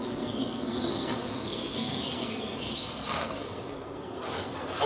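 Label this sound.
forest ambience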